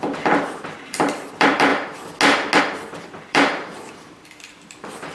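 Homemade plywood clamp cracking under load as its threaded wooden dowel is screwed tighter: a series of sharp, irregular cracks, about eight in four seconds, then fainter ones. The quarter-inch plywood of the clamp is breaking.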